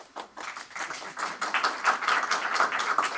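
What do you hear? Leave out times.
A small audience applauding.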